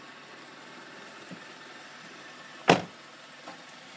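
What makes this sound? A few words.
car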